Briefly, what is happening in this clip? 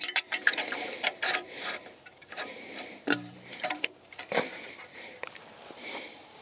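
Irregular small metallic clicks and scrapes of pliers on a parking brake shoe's hold-down pin and clip as the clip is worked onto the pin.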